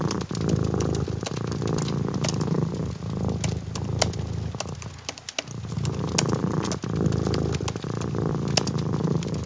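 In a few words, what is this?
cat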